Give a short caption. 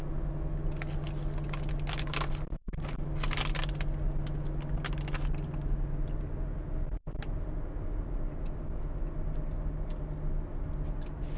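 A steady low rumble and hum of a running vehicle, with scattered light clicks and rattles.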